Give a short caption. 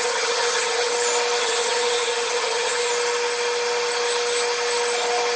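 Hot air rework gun blowing steadily on an FPGA chip to melt its solder for desoldering: a steady airy hiss with a constant low hum from the blower.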